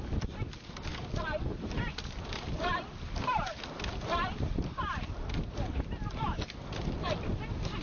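Wind buffeting the microphone and water rushing past a racing rowing shell, with short, repeated shouts over the top of it.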